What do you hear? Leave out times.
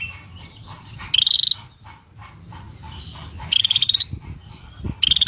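Scaly-breasted bulbul calling.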